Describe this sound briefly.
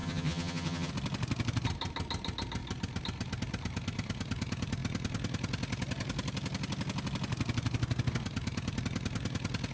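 Tractor engine running steadily with a rapid, even putter that swells a little now and then.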